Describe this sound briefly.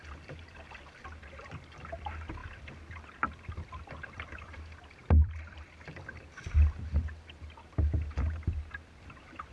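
Paddling a plastic kayak: water splashing and slapping against the hull in irregular low thumps as the paddle strokes, with a few sharp knocks on the hull.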